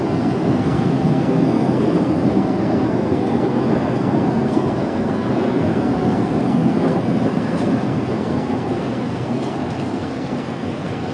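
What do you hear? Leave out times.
Bombardier Flexity Outlook low-floor tram rolling past on its rails.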